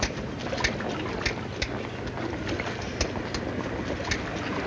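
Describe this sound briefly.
Surface noise of an old film soundtrack: a steady hiss and low hum.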